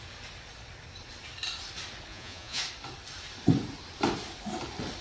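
Metal stove parts being handled and wrapped for packing on a workbench: a short rustle, then a couple of light knocks and clinks of metal.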